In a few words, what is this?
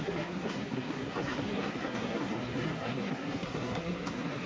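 steam train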